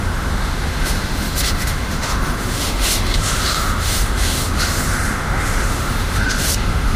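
Several harsh bird calls, like crows cawing, over a low steady rumble.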